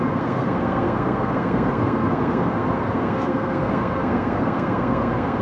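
Steady interior hum of a 700 series Shinkansen passenger car standing at a station, the car's equipment running with no wheel or track noise, and a faint steady tone in it.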